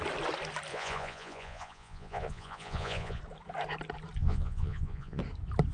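Riverbank ambience: water moving at the bank, with a faint steady hum early on. From about halfway there is a heavy low rumble of wind on the microphone, with several knocks.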